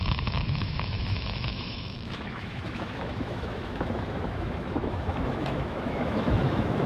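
Water washing and splashing around a boat trailer's wheels as the trailer is backed into a lake, with wind noise on the microphone.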